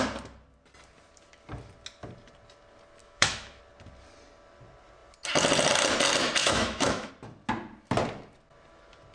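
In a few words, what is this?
drill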